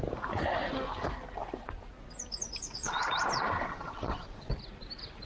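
A songbird gives a quick run of high chirps a couple of seconds in, with fainter chirps near the end. A few sharp clicks and a brief rustle from handling the fishing rod and reel are mixed in.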